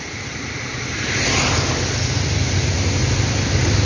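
A motor vehicle engine running, growing louder about a second in, over a steady rushing noise.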